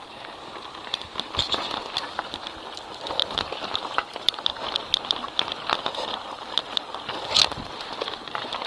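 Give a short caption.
Mountain bike rolling over a rocky dirt trail: tyres crunching on loose stones, with the bike and its handlebar-mounted camera rattling and clicking over the bumps.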